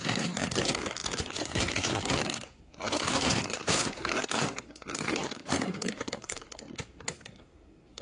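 Clear plastic bag of whole dried corn kernels crinkling as it is handled, in three loud bouts of a few seconds each, then dying down, with one short rustle shortly before the end.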